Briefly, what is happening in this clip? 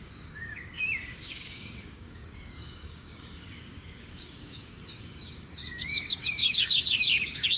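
Birds chirping and singing.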